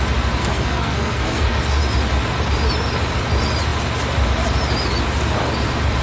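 Steady outdoor background rumble, low and even, with a few faint high chirps now and then.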